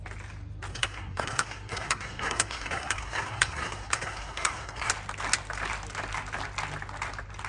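Tennis spectators applauding. The clapping starts about half a second in and thins out near the end, with single claps standing out, over a steady low hum.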